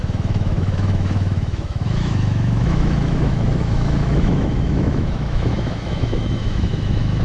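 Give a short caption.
Motorcycle engine running as the bike rides along, its pitch shifting up and down a few times with the throttle.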